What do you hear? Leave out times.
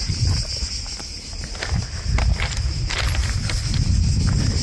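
Outdoor ambience on a hot hillside: a steady high drone of insects chirring, wind rumbling on the microphone, and a few light footsteps.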